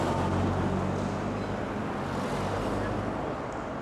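Road traffic: a motor vehicle's engine hum, strongest at first and fading away over the first three seconds, over a steady background of traffic noise.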